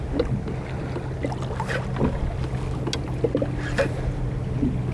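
A spinning reel being cranked to retrieve a jig, with small splashes of water lapping against a plastic kayak hull and scattered light clicks, over a steady low hum.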